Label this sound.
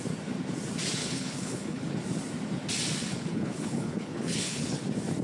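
steam locomotive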